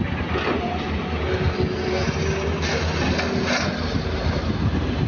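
Diesel engines running with a steady low rumble: a loaded light dump truck pulling away and a Kobelco SK200 hydraulic excavator working beside it.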